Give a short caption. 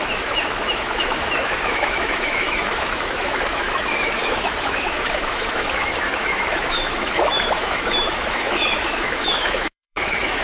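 Steady rush of a flowing stream with high chirping calls over it, from a looped nature-ambience track.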